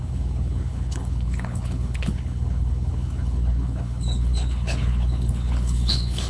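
Three-week-old Coton de Tulear puppies giving small high squeaks and whimpers, a few short ones past the middle, over a steady low hum.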